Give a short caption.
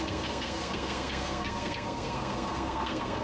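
Fried rice sizzling in two woks over gas wok burners, with metal ladles repeatedly scraping and clanking against the pans.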